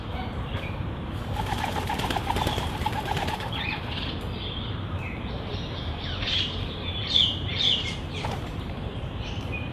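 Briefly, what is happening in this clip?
Doves' wings flapping as they land and take off at a seed feeder.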